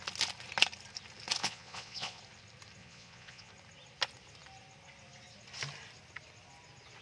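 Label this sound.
clicks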